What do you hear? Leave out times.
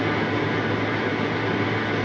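Rice seed-sorting machine running steadily: a constant mechanical drone with several fixed tones that does not change.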